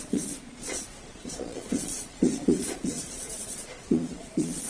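Marker pen writing on a whiteboard: faint, short, irregular strokes of the pen tip across the board as words are written.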